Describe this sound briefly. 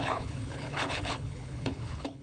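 Flat metal spatula scraping and stirring food on a steel tawa griddle in rapid, repeated strokes, over a steady low hum.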